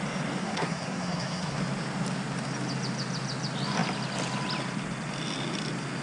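Electric motor and gearbox of a 1:6 scale RC Willys MB crawler running steadily at low speed as it climbs over tree roots, with a couple of sharp knocks from the chassis and tyres against the roots.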